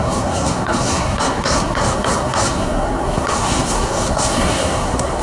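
Chalk writing on a blackboard: faint scratching of chalk strokes with a scatter of short, sharp taps where the chalk meets the board, most of them in the first half.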